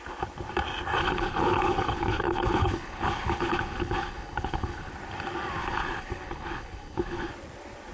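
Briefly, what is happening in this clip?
Wind rushing and buffeting over an action camera's microphone in paraglider flight.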